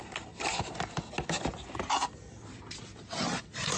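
Cardboard box scraping and rubbing as a three-section serving dish is pulled out of it, with a scatter of small clicks and knocks.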